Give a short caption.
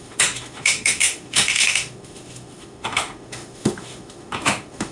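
Large plastic building blocks clicking and clattering as they are handled and pressed together.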